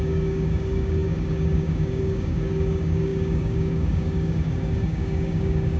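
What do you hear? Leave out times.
Jet airliner's engines at idle during taxi, heard from inside the passenger cabin: a steady rumble with a constant droning hum.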